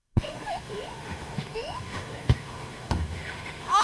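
Children's voices calling out over a gaga ball game, with three sharp knocks of the ball being swatted and hitting the wooden walls of the pit; the loudest comes about two and a half seconds in.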